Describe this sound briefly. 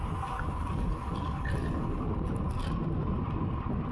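Wind rushing over the microphone of a camera mounted on a moving road bicycle, mixed with the steady hum of tyres rolling on asphalt.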